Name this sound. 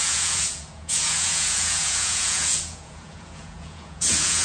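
spray gun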